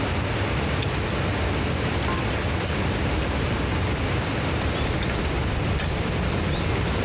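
Steady rushing noise, even and unbroken throughout, with a few faint clicks over it.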